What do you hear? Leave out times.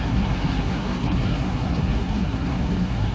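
6.6-litre V8 diesel engine of a 2006 Chevrolet Silverado 2500HD pickup running steadily at idle.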